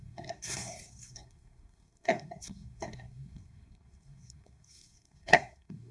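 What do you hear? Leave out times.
Kitchen handling sounds: a plastic bag rustling and red chilies and shallots being put into a clear plastic chopper cup, with scattered taps and clicks over a low steady hum.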